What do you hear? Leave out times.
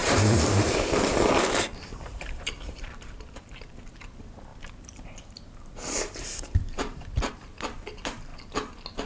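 Close-miked eating.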